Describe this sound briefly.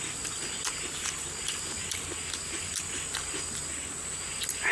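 Close-miked eating sounds.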